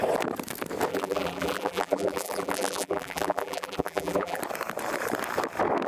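Dense, continuous rattle and clatter of small wheels rolling over pavement, with many short knocks from cracks and joints and rushing wind noise on the microphone.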